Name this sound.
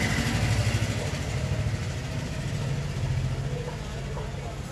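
vehicle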